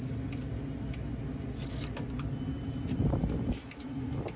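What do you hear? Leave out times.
Leak-detection spray bottle being worked over refrigerant piping.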